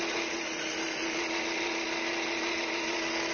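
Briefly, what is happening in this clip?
Wood lathe running with a steady motor hum while a hand chisel scrapes and cuts the spinning wooden blank.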